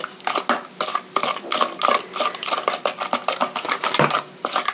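Wooden spatula beating eggs into a thick grated-apple batter in a stainless steel bowl: quick, irregular scraping and clicking of wood against metal, with a short pause about four and a half seconds in.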